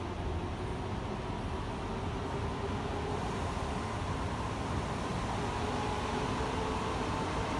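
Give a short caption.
Interior running noise of an Alstom NS-93 rubber-tyred metro car under way.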